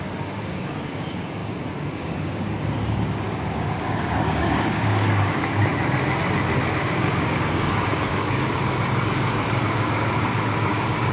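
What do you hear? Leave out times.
A bus's diesel engine idling close by.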